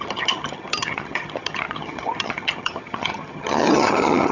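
Chewing with small wet clicks and chopstick clinks, then a loud slurp of hot soup from a small bowl lasting about a second, near the end.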